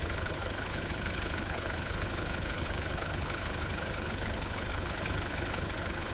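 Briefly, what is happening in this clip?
SsangYong Korando's engine idling steadily.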